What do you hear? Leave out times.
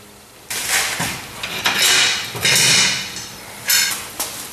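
A ratchet wrench runs out the bolts of an E46 BMW's rear trailing-arm mounting bracket in several bursts of ratcheting.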